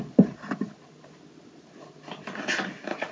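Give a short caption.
A hardcover children's book being handled and turned around close to the microphone.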